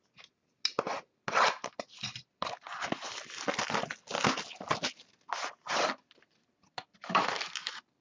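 A sealed trading-card box and its wrapping being torn open and handled: a run of irregular crinkling, crackling and tearing, with two louder cracks, one under one and a half seconds in and one about halfway.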